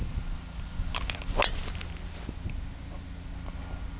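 Tee shot: a golf club striking the ball, one sharp crack about one and a half seconds in, over a low steady rumble.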